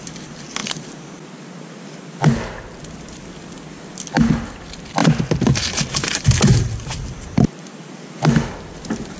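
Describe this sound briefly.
A hatchet splitting short logs.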